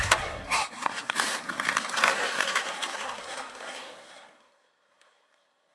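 Skateboard wheels rolling and clattering over asphalt, mixed with an English bulldog's heavy, laboured breathing. The sound fades out about four and a half seconds in.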